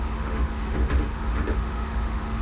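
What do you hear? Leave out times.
Hankyu 3300 series electric train running at a steady speed, heard from inside the car: a constant rumble of wheels on rail with a steady hum.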